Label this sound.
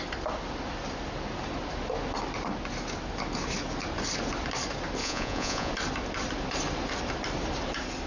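oil filter housing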